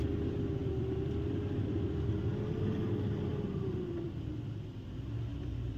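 Heavy truck's engine running under way, heard from inside the cab: a steady drone with low rumble and road noise. The engine note falls and softens briefly about four and a half seconds in, then picks up again near the end.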